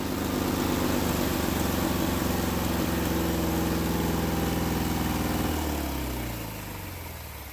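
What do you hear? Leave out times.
Turbocharged twin-cylinder Briggs & Stratton engine with a blow-through motorcycle carburetor, running and revved up and down several times during a fuel-mixture tuning run with the carb needle set to its richest slot.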